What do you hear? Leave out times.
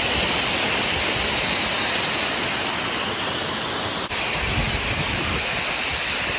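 Waterfall pouring down a steep rock face close by: a loud, steady rush of falling water.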